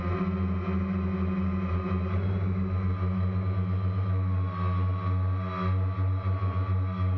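Camera drone's electric motors and propellers whirring in flight, a steady buzzing whine picked up by the onboard camera, its pitch shifting slightly a few times as the drone manoeuvres.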